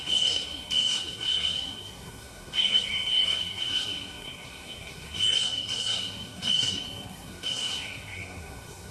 A small forest during the spring in Missouri. Some birds are singing. Sound recorded by a MS setup Schoeps CCM41+CCM8 Sound Devices 788T recorder with CL8 MS is encoded in STEREO Left-Right recorded in may 2013 in Missouri, USA.
MO, USA, 7 May